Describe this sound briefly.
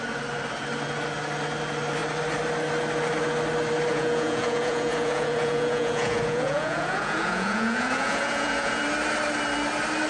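High-powered blender motor running a cleaning cycle, spinning water and dish soap in the jar.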